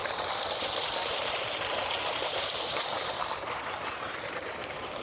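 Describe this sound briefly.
Irrigation water gushing from a tubewell outlet pipe into a field channel, a steady rushing noise.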